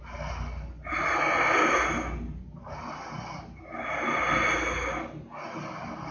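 A woman breathing audibly and slowly in and out while holding a yoga twist. There are about three breath cycles, each swell lasting a second or more, stronger and softer strokes alternating.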